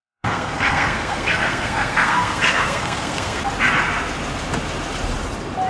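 A dog barking several times over steady outdoor background noise. Near the end a steady beep starts.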